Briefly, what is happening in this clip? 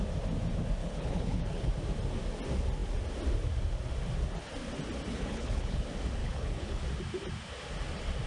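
Wind buffeting the microphone over a steady rush of water.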